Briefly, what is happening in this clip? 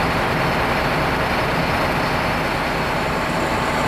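Diesel locomotive engine running steadily close by.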